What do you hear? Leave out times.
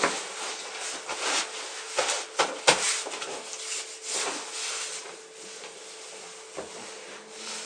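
Fabric rustling and rubbing as gear is stuffed and pressed down into a canvas rucksack.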